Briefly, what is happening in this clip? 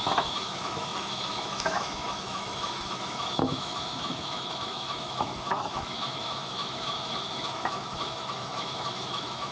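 Large vertical band saw running and ripping a log lengthwise into boards: a steady hissing rasp with a constant whine.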